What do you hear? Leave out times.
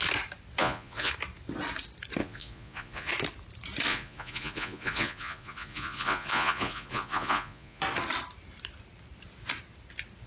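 Trading-card deck packaging being torn open by hand: the cardboard box and plastic wrapping crinkling and tearing in irregular bursts, with scattered clicks and rustles as the cards are pulled out.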